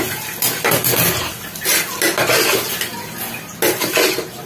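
Steel cookware clattering on a gas stove: tongs, a ladle and steel pots clinking and knocking together as the dal's tempering is finished. A handful of separate knocks, the sharpest a little before the end.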